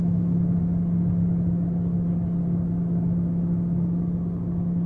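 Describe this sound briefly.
Twin turboprop engines and propellers at takeoff power, heard from inside the cabin: a steady loud drone with a strong low propeller hum, through lift-off and climb-out.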